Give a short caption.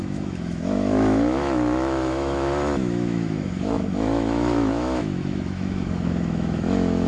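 Dirt bike engine ridden hard on a trail, revving up and down constantly as the throttle is opened and shut.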